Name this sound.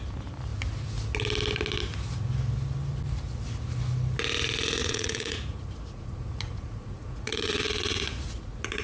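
toucan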